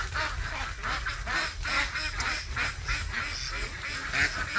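Poultry calling: many short, overlapping calls in quick succession.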